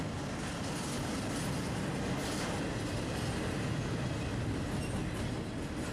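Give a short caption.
A CSX double-stack intermodal freight train passing close by: a loud, steady noise of steel wheels running over the rails as the loaded container cars roll past.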